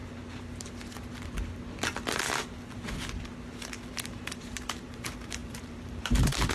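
A deck of Archangel Michael oracle cards being shuffled by hand: two short bursts of shuffling, one about two seconds in and one near the end, with faint card ticks between them.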